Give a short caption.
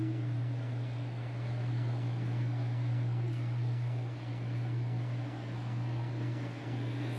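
Whirlpool bathtub's jet pump running with a steady low hum over a haze of churning water.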